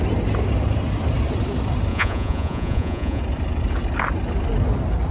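Outdoor car-park ambience: a steady low rumble, with two short sharp clicks about two and about four seconds in.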